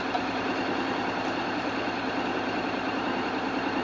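Honda X-ADV's parallel-twin engine idling steadily.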